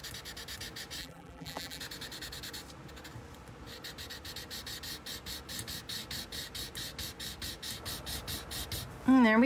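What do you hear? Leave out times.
Graphite pencil shading on a paper Zentangle tile.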